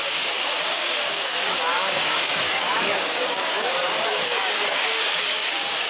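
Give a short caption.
Castillo firework tower burning: a steady loud hiss of spark fountains and spinning fire-wheels, with crowd voices beneath.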